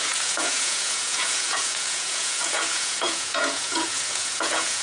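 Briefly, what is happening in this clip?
Chopped onions frying in oil in a non-stick pan with a steady faint sizzle, while a spatula stirs them, scraping and knocking against the pan at irregular moments as the turmeric and garam masala are mixed in.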